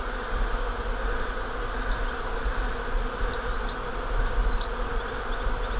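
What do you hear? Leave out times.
A honeybee swarm buzzing: a dense, steady hum of many bees in flight.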